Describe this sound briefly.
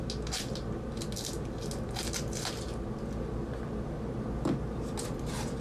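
Scissors cutting into a cardboard mailer, with scattered snips and clicks.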